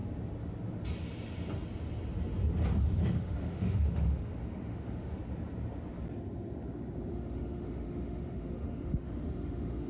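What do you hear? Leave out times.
JR 205 series commuter train departing.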